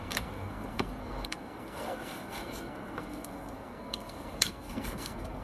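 Raw lamb being cut up and handled by hand: scattered light clicks and knocks of the blade and meat against the work surface over a low steady background, with one sharper knock about four and a half seconds in.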